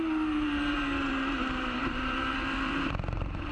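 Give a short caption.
Honda Hornet motorcycle engine in a Formula Predator's single-seater, heard onboard at high revs. Its pitch slides down and climbs back up several times, with abrupt steps at the gear changes.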